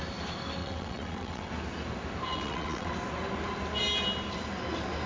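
Steady low rumble, with a brief high-pitched tone about four seconds in.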